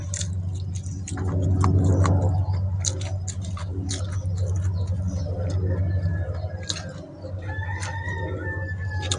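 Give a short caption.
Roosters crowing several times in the background, each crow a short curved call, over small clicks and smacks of close-up eating and a steady low hum.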